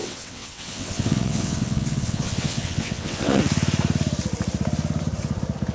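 A small engine running steadily at idle, a fast, even low pulsing that starts about a second in. A short voice is heard briefly about halfway through.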